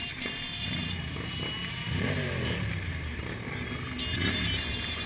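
Several motorcycle engines running in slow traffic, with short throttle blips that rise in pitch about two seconds in, again past the middle and near the end.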